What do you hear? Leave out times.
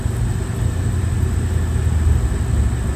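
A steady low rumble.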